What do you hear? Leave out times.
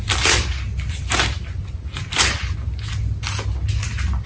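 Thin Bible pages being turned and rustled by hand: a string of short, crisp paper rustles.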